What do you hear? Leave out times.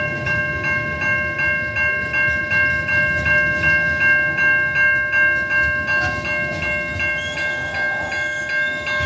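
Level-crossing warning bell ringing in rapid, even strokes over the low rumble and clatter of coal hopper wagons rolling past.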